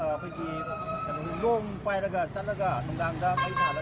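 Vehicle horns on a busy street over a man talking: one held for about a second and a half, then a short, loud blast near the end.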